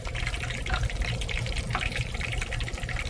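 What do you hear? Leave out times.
Hot oil sizzling and crackling steadily in a wok as a wrapped roll deep-fries in it.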